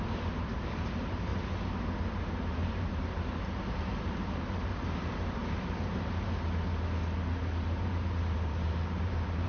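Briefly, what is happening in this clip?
Steady low mechanical hum with a thin constant whine above it, running without a break.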